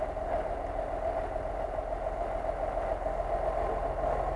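Off-road vehicle engine running steadily at low revs, with no change in pitch.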